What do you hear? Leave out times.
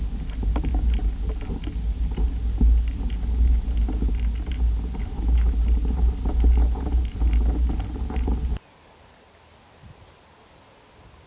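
Muffled low rumble of moving water picked up through a submerged action camera's waterproof housing, with many scattered small clicks and ticks.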